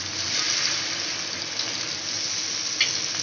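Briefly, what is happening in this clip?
Marinated sardines shallow-frying in hot oil on a cast-iron tawa: a steady sizzle with a few sharp pops and ticks as more pieces are laid into the oil.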